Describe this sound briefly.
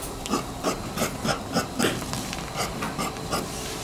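Large tailor's shears cutting through medium-heavyweight hymo canvas: a run of blade snips and clicks over the rasp of the cloth.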